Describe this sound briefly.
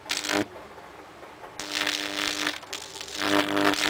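High-voltage arcing from a 5 kV neon sign transformer across a switching power supply board.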